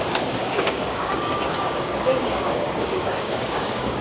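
Moving escalator running steadily, with a few light clicks within the first second. Indistinct voices of people nearby sit in the background.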